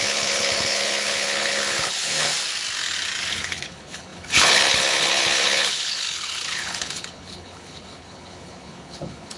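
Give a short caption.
Rotary hammer drill boring into a concrete wall, in three runs.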